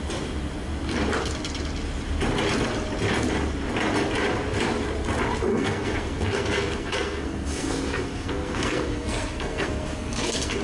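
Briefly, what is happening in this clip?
Komatsu PC130 excavator's diesel engine running steadily under hydraulic load.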